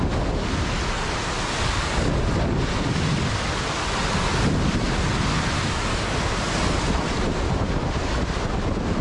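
Rushing water under a raft sliding through a ProSlide Tornado 60 funnel water slide, with heavy wind noise on the microphone. Water sprays loudly as the raft runs out into the pool near the end.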